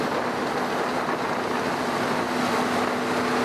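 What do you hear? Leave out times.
Claas combine harvester running steadily while cutting and threshing standing crop: a continuous engine hum under a dense mechanical rush.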